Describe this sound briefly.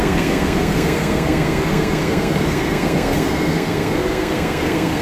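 Inside a 2004 Scania L94UB / Wright Solar single-deck bus under way: steady diesel engine hum and road noise.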